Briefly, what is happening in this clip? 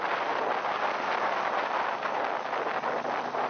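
Open off-road buggy driving along a dirt track: its engine running steadily, with a loud hiss of wind on the microphone and road noise.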